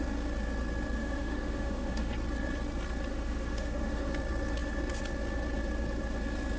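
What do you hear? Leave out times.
Steady drone of a light survey aircraft's engine heard from on board, unchanging in pitch and level.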